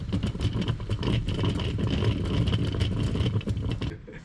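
Backpacking gas canister stove (PRIMUS P-153) burning at full flame: a steady roaring hiss with a low rumble, which drops away sharply near the end.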